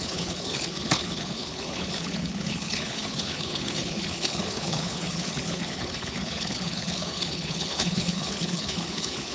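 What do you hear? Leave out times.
Motorized Lego train running steadily along plastic track.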